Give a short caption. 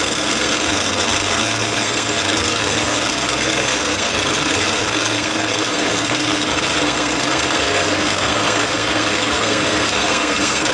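Bench drill press running at speed with an old chisel held against a spinning aluminium slug, scraping a chamfer onto its edge: a continuous rasping cut over a steady motor tone.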